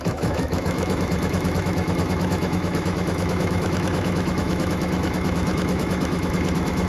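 Computerized embroidery machine stitching a tack-down line that fastens a fabric piece to the quilt block: a steady, rapid, even run of needle strokes over a low hum, starting just after the beginning.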